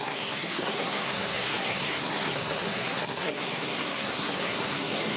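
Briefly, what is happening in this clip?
Water rushing steadily through a sluice from a pump-fed spray bar, over the steady hum of a small petrol-engine water pump.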